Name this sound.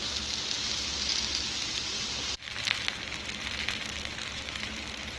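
frying food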